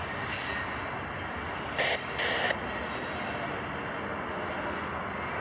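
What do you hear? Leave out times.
Loaded coal train's hopper cars rolling away along curving track, wheels squealing over a steady rail rumble.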